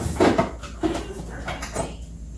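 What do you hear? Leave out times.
Hard plastic clicking and knocking as a Ninja blender lid is handled and fitted onto its jar: a scatter of sharp taps.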